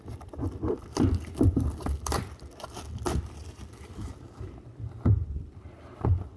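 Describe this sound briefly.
A sealed cardboard trading-card box being handled and opened by hand: irregular taps, scrapes and rustles of the box and its wrapping.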